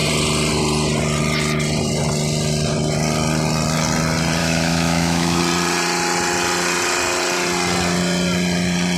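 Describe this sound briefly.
Motorcycle engine running at a steady cruising speed, one even drone, with road and wind noise over it, heard from the rider's seat.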